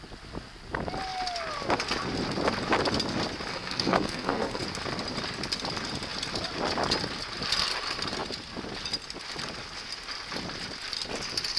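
Handbike rolling over cobblestones, its frame and the mounted camera rattling continuously, with wind noise on the microphone; the rattle grows harsher about half a second in.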